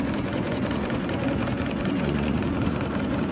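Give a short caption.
Denso rotary diesel injection pump turning on a calibration test bench: steady mechanical running with a fast, even ticking.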